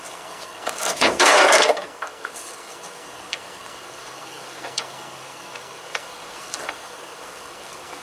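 A steel lawn-mower deck being tipped down and laid flat, a scrape and clatter of sheet metal lasting about a second, starting about half a second in. A few light metallic clicks follow as hardware is handled at the newly fitted blade spindle.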